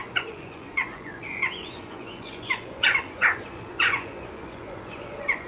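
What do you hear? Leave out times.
Jackdaws calling in a squabble at their nest chimney: short, sharp calls given in quick runs of several at a time, broken by brief pauses.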